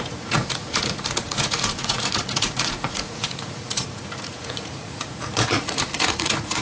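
Small Phillips screwdriver driving tiny screws into a laptop's metal support bar: light, irregular clicks and ticks of the tool and screws, with one louder click a little before the end.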